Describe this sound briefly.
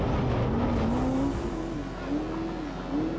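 Spec Trophy Truck's V8 engine revving up and down over and over.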